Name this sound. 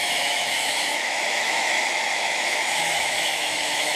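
angle grinder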